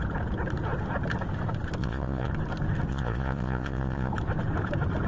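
Steady wind and sea noise around a small outrigger fishing boat, with scattered light clicks.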